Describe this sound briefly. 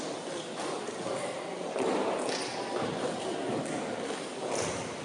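Many dancers' shoes stepping, tapping and scuffing on a wooden dance floor, with a murmur of overlapping voices, in a large hall.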